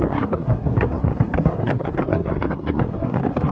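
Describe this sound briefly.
Ride inside a moving DR1A diesel multiple unit by a window: a steady rush of wind over the train's running noise, dotted with frequent sharp clicks and rattles.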